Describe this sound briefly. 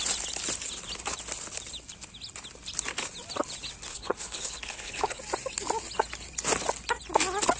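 A hen clucking and chicks calling as they arrive to feed.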